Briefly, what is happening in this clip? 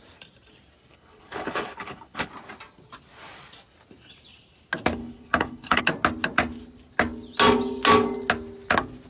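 Hammer driving a screwdriver through the steel canister of a spin-on oil filter to punch a drain hole.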